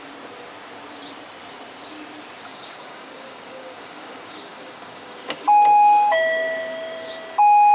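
Doorbell ringing a two-note ding-dong twice, about two seconds apart, each chime fading slowly, set off by a dog pushing the button with its nose; a faint click just before the first chime.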